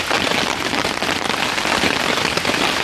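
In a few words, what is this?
rain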